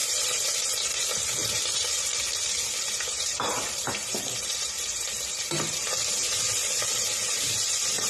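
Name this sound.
frying onion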